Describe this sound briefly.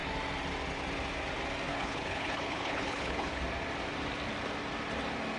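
Compact tractor engine running steadily while it drives a snowblower attachment that is throwing snow.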